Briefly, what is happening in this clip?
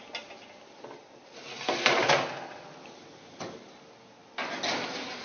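Kitchen handling of a metal baking sheet.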